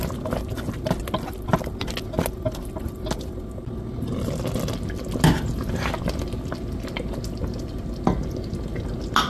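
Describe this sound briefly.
Thick chicken-and-dumpling gravy bubbling and dripping in a stainless steel pot, with scattered sharp clinks of a ladle against the pot and bowl as it is served.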